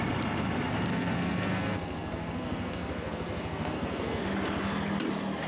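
Moped engine running, with wind noise; the sound drops and changes abruptly about two seconds in.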